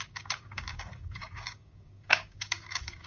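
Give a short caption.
Cats working a plastic treat puzzle toy: scattered light clicks and taps of the plastic sliders and covers.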